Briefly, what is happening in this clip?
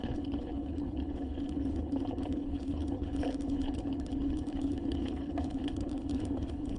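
Bicycle riding over rough, patched asphalt, heard through a handlebar-mounted action camera: a steady rumble and hum from the tyres and frame, with scattered rattles and clicks from the bike and mount.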